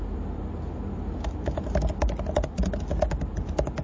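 Typing on a computer keyboard: a quick run of key clicks starting about one and a half seconds in.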